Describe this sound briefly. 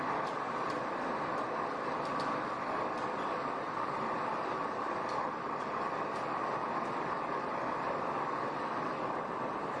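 Propane torch flame burning with a steady roar, heating a steel fuselage tube so it can be bent.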